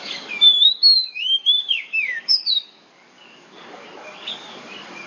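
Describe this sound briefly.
Oriental magpie-robin (kacer) singing in the loud 'nyemplong' style.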